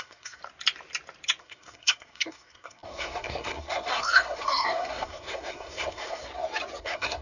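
A Jindo puppy lapping milk from a bowl, a run of quick wet clicks. About three seconds in, a spoon starts stirring milk powder into water, scraping steadily around the bowl, and the puppy gives a couple of short, wavering whines as it waits for the milk.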